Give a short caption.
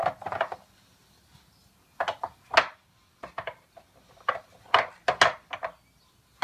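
Painted wooden blocks clacking against one another and against the wooden box of a child's block wagon as they are set in one by one.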